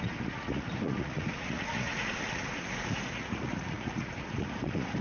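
A car driving along a wet road, heard from inside the cabin: a steady low rumble with many irregular low thuds, and a rise of tyre hiss in the middle.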